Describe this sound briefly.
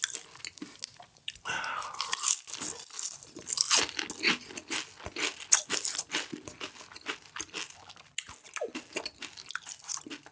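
Close-miked crunching and chewing of crispy fried chicken skin.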